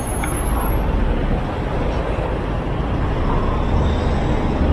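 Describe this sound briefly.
Road traffic noise from a busy city street heard from a moving bicycle.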